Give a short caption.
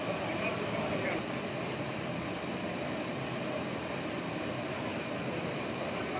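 Steady, even background noise in a busy kitchen, with faint indistinct voices of people working now and then; the pouring of the ingredients into the pot does not stand out.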